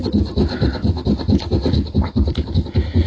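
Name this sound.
scratch-off ticket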